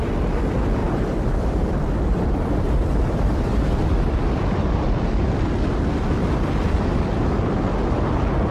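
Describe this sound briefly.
Space Shuttle at liftoff.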